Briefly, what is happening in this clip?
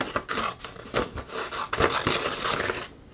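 Scissors snipping through a sheet of acrylic-painted paper, cut after cut, with the rustle of the paper being turned in the hand.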